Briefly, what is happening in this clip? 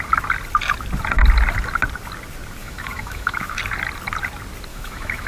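Kayak paddle strokes in calm river water.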